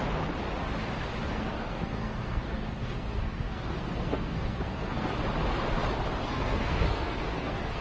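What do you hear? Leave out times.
Surf breaking and washing over jetty rocks, with wind buffeting the microphone.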